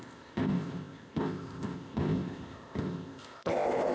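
Slow, regular beat of low thuds, each ringing out briefly, about one every 0.8 seconds, from an added backing track. It cuts off suddenly near the end and gives way to the babble of a crowd in a busy square.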